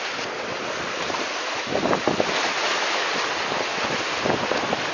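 Sea surf washing against the concrete tetrapods of a breakwater, with wind buffeting the microphone. A few short knocks or splashes stand out about two seconds in and again near the end.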